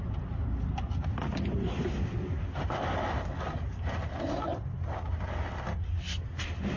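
A socket wrench being fitted onto an oil pan drain plug: irregular scraping, clicking and knocking of metal tools, over a steady low hum.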